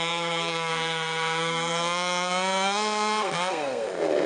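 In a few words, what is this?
chainsaw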